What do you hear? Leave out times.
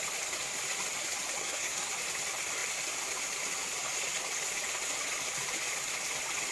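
Small shallow stream trickling steadily.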